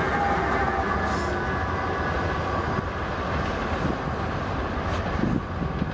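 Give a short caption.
Union Pacific double-stack intermodal freight cars rolling past at speed: a steady rumble and rattle of steel wheels clacking over the rails.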